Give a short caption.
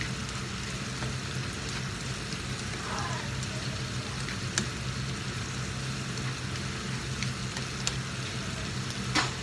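Chopped vegetables sizzling in a frying pan over a gas flame while a spatula stirs them.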